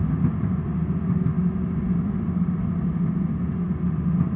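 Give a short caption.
Tata Hitachi tracked excavator's diesel engine running steadily as it works its bucket.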